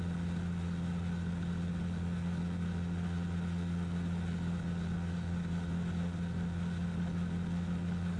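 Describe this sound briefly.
Radio-controlled model helicopter heard close up from a camera mounted on it: motor and rotors running at a steady, unchanging drone as it hovers and creeps along.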